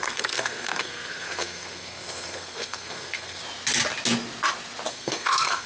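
Scattered light clicks and clacks of handling at the shooting bench, with one group of them about half a second to a second in and another about four to four and a half seconds in.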